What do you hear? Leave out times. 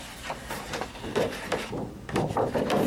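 Several faint, separate rustles and soft knocks of paper sheets being handled on a table.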